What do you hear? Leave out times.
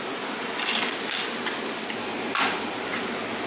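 Scattered sharp plastic clicks and light rattles from handling a Remax RM-C38 wireless car charger mount and fitting a phone into its clamping arms.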